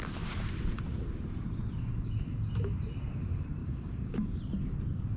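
Insects trilling steadily at a high pitch, with a few faint clicks.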